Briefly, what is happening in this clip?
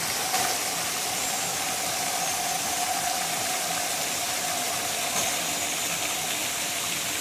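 Floating pond fountain spraying, a steady splashing rush of falling water.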